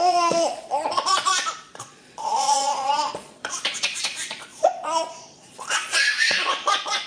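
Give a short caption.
A baby laughing in repeated bouts, high-pitched giggles and laughs broken by short pauses.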